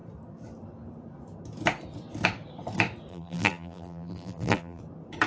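Kitchen knife chopping pumpkin into cubes on a wooden cutting board: six sharp knocks of the blade striking the board, starting about one and a half seconds in and coming roughly every half second, with a short pause before the last two.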